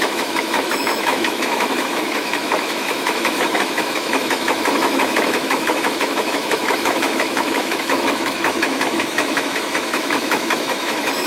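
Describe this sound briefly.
KiHa 185 series diesel railcar running, its engine and running noise sped up into a fast, even chatter.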